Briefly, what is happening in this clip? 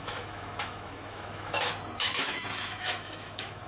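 Metal clinks and clatter of bolts, hardware and a hand tool against a steel sewing-machine stand as it is bolted together: scattered sharp ticks.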